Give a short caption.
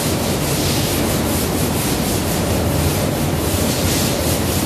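Board duster rubbing across a chalkboard, a steady scrubbing as the chalk writing is wiped off, over a steady low hum.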